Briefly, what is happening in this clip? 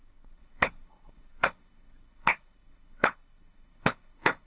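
Hand claps in a slow clap.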